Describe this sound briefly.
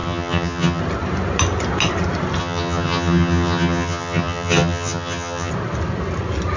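Metal spoon clinking and scraping against a ceramic bowl while mashing steamed sweet potato.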